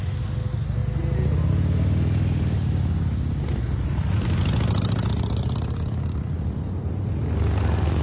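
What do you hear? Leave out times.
Motorcycle convoy riding on a highway: many engines running together in a steady low rumble, with rushes of road and engine noise that swell and fade several times as bikes pass close by.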